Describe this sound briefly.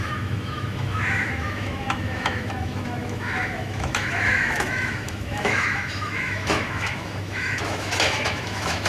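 Birds calling again and again in the background, with scattered clicks and knocks of cables and sheet metal being handled inside a computer case, over a steady low hum.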